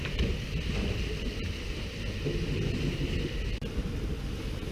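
Steady low rumble of a fishing boat's engine under the hiss of water splashing and spraying at the sea surface, with two sharp knocks.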